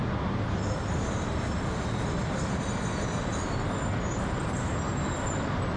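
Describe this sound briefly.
Steady low running noise of a Shinkansen train at the platform.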